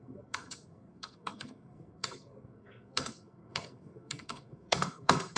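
Computer keyboard keys clicking irregularly as a value is typed in, with a quicker run of keystrokes in the last second and a half.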